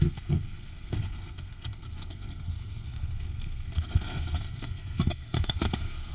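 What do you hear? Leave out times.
Off-road 4x4's engine running steadily at low revs while it crawls over rough ground, with many short knocks and rattles from the vehicle as it bounces.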